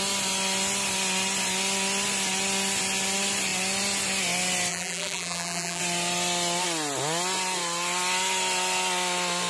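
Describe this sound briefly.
Two-stroke chainsaw ripping a log lengthwise into boards, its engine running steadily under load.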